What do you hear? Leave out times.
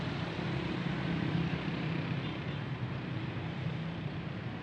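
Steady road traffic noise.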